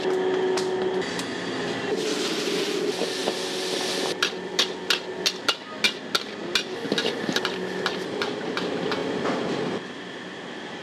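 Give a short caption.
Stir-frying in a wok over a charcoal stove.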